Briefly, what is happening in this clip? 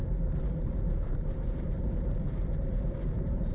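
Steady low rumble of wind on the microphone and bicycle tyres on asphalt during a downhill ride, unchanging throughout.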